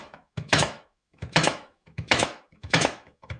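Pneumatic 18-gauge brad nailer firing 1-inch nails into cedar pickets: six sharp shots in steady succession, a little under a second apart.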